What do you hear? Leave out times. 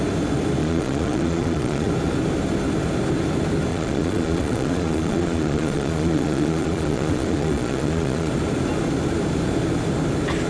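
Jet airliner cabin noise heard at a window seat: the engines and the airflow make a steady, even noise, loudest in the low-middle range, with no change throughout, during the climb after takeoff.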